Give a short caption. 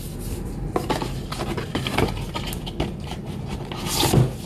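Cardboard and paper product packaging handled by hand: rustling, sliding and small clicks.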